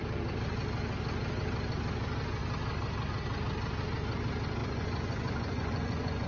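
Sonalika Tiger DI 65 4x4 tractor's common-rail (CRDS) diesel engine idling steadily, with no change in speed.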